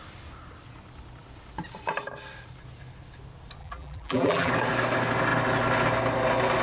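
A few light knocks of a wooden board being handled on a benchtop drill press table. About halfway through, the drill press motor switches on abruptly and runs steadily with a hum, its 1-inch Forstner bit spinning free above the pine board before it starts to cut.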